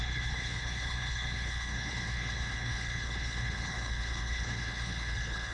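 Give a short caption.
Lama V4 coaxial RC helicopter's electric motors and gear drive whining steadily in flight, heard from a camera mounted on the helicopter, over a heavy low rumble.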